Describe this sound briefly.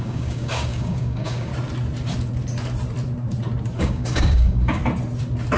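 Handling noise as a person moves about with a plastic mailer bag: soft rustles and a few light knocks over a low, steady room hum.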